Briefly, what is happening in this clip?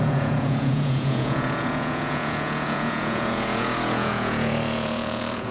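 Vintage racing car engines running hard on a circuit, one car after another. The engine note climbs and drops repeatedly through gear changes and pass-bys.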